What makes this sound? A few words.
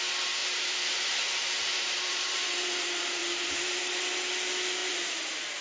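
router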